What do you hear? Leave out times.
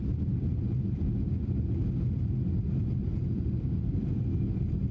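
Boeing 757's jet engines at takeoff thrust together with the rumble of the wheels on the runway, heard from inside the cabin during the takeoff roll. The sound is a loud, steady, deep roar with a faint high whine above it.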